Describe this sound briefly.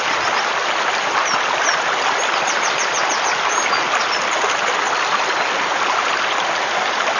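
Steady running water, like a stream or small cascade, flowing without a break, with faint high chirps now and then.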